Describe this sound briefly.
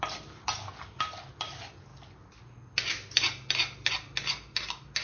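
Wooden pestle pounding corn som tam in a clay mortar while a plastic spoon turns the mix, with a sharp knock at each stroke.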